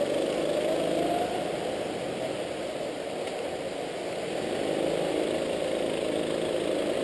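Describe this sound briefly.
Go-kart engine heard from on board, revving up along the straights and dropping back for the corners, so that it rises and falls in pitch several times.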